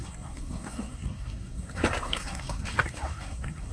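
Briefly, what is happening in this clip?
Low wind rumble with scattered small clicks and wet squelches as a thin metal crab hook probes and digs into mud crab burrows on a tidal mudflat. A faint steady high whine runs underneath.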